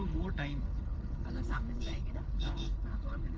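Steady low road and engine rumble inside a moving car's cabin, with brief snatches of voice over it.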